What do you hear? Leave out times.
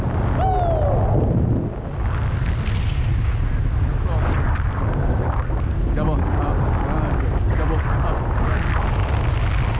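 Strong, steady wind buffeting the action camera's microphone as a skydiver descends under an open parachute.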